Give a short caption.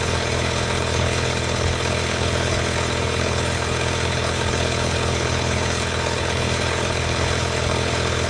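Compressor nebulizer running: its small piston air compressor gives a steady, unchanging hum with a layer of hiss from the air driven through the nebulizer cup.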